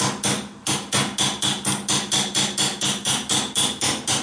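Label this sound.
ratchet wrench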